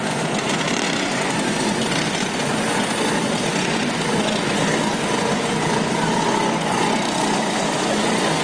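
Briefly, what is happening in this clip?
Several racing go-kart engines running together as the karts circle the track, a continuous buzz whose pitch wavers as they pass.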